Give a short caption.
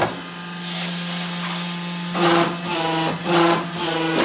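Hydraulic power unit of a soil interlocking brick machine running with a steady hum.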